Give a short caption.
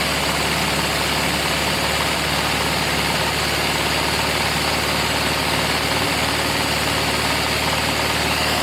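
A Lego V8 vacuum engine running steadily, a constant rushing, whirring mechanical noise with no change in speed as it drives a tread roller that pulls a strip of paper through.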